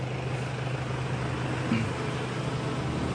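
A steady low motor hum under an even rushing noise, unchanging throughout.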